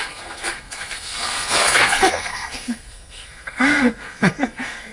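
A person laughing and letting out short cries, over rustling and a few sharp clatters. The loudest stretch is about two seconds in, with a burst of pitched laughs near the end.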